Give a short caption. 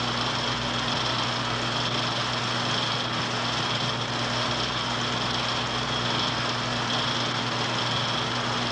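Steady whir of a running film projector, a constant mechanical drone with a hum and a thin high whine that never change.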